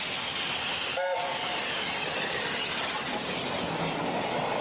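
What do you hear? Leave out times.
LNER A4 steam locomotive No. 4464 Bittern and its train running through a station at speed. The sound builds as it approaches.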